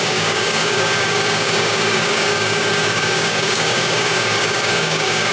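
Chinese diesel air heater running, its blower fan making a steady rush of air with a faint high whine.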